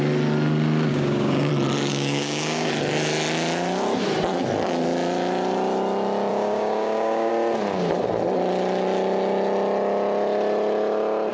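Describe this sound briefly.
Historic single-seater racing car's engine accelerating hard, its pitch climbing and dropping back sharply at each upshift, several times over.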